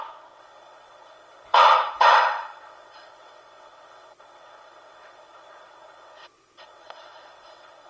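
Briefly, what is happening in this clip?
Steady static hiss from a video baby monitor's speaker, broken by four loud, sudden bursts of noise.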